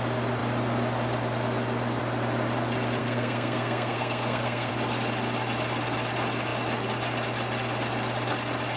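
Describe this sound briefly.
Ellis metal-cutting band saw running, its blade fed slowly through a steel hydraulic cylinder tube: a steady motor hum under a continuous rasping cut.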